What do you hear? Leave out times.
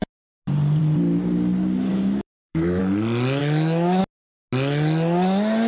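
Race car engine revving up in four short bursts, each rising in pitch and cut off sharply by silence.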